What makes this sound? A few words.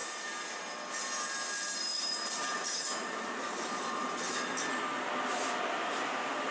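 train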